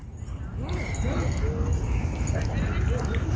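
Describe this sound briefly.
Two dogs, a husky and a short-coated red dog, play-wrestling: scuffling with short low play growls.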